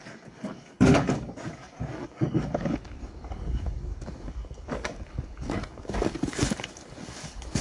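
A sharp knock about half a second in as a plastic bucket is lifted from a pickup's bed, then footsteps crunching irregularly through dry leaf litter and twigs, denser near the end.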